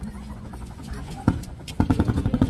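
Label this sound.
boat engine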